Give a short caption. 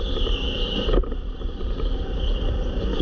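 Go-kart driven at speed, heard from a camera mounted on the kart.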